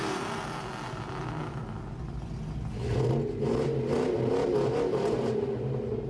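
Pickup truck engines revving: a few rising and falling revs at first, then about three seconds in one engine is held at high revs, loud and steady.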